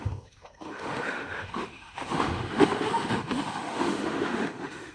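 Shallow muddy water sloshing and splashing, uneven and continuing, as someone wades and works at the edge of a flooded field.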